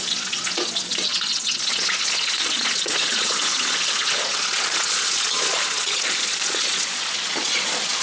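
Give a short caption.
Crab frying in hot oil in a steel wok: a steady sizzle with scattered scrapes and clinks of stirring.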